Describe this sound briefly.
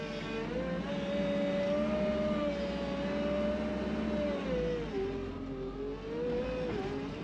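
Skid-steer loader engine and hydraulics, heard from inside the cab, working while the bucket is tipped to shake out straw.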